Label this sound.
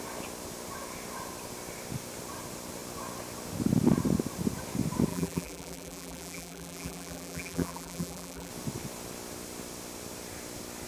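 thud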